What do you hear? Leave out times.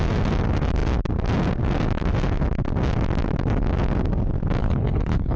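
Heavy wind buffeting on the microphone of a camera riding on handlebars along a rough lane, a constant loud rumble broken by frequent small knocks and rattles from bumps in the surface.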